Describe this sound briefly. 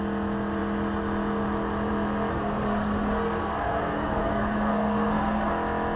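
NASCAR stock car's V8 engine running flat out at speed, heard from inside the cockpit as a loud, steady drone over road and wind noise.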